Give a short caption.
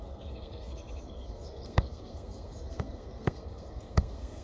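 Outdoor ambience.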